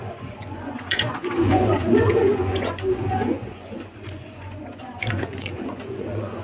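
Soft, wet squishing of khichuri being mashed and mixed by hand on a plate, with a few light clicks.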